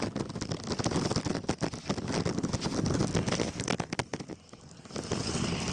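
Scooter wheels rolling over a rough, gravelly dirt road: a dense, loud rattle of clicks and knocks from the wheels and deck over the stones. It eases off briefly about four and a half seconds in, then picks up again.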